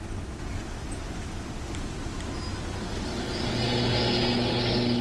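Road and engine rumble of a converted school bus driving along. About three and a half seconds in, several steady held tones come in and last to the end.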